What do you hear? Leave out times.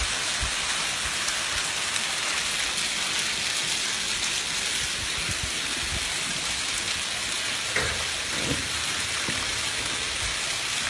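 Heavy rain falling steadily onto a paved courtyard, a dense even hiss with no let-up.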